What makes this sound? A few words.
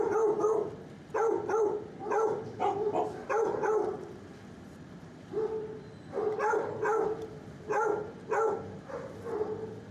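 dog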